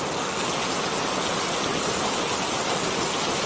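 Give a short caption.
Steady rain, an even hiss of falling drops with a few individual drops ticking now and then.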